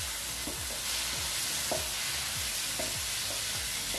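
Wooden spatula stirring thick chicken roast in a nonstick frying pan, about two scraping strokes a second over a steady sizzle of frying.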